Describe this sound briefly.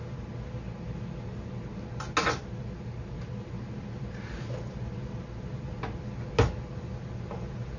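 Kitchen knife cutting eggplant on a plastic cutting board.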